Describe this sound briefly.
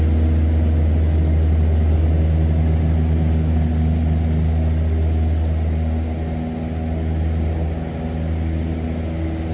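Cessna 172's piston engine and propeller at takeoff power, heard inside the cabin.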